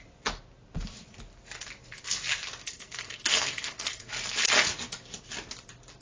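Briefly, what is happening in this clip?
Foil wrapper of a Pokémon card booster pack being torn open and crinkled: a few sharp ticks first.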